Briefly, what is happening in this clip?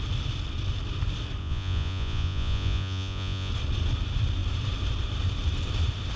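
Motorcycle being ridden along a road at steady speed: wind rushing over the camera microphone with a low, steady rumble underneath.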